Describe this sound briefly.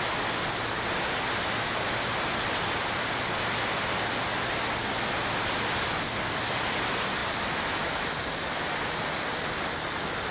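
Onboard sound of a radio-controlled BD-5 model jet's ducted fan over heavy rushing air: a high fan whine holds steady.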